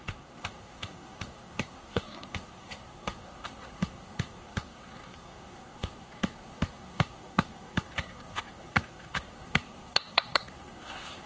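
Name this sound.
tapping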